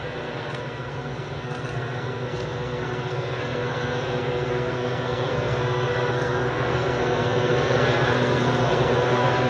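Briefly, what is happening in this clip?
Several diesel-electric locomotives hauling a freight train and working hard, their engines giving a steady deep drone that grows louder as the train approaches and passes.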